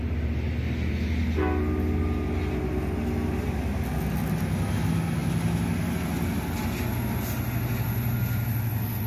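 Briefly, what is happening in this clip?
Passenger train running through the station: a short horn blast.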